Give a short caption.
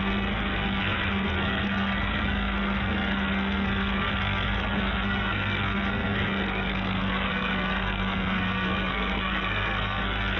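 Racing kart engine at high revs, heard from onboard the kart.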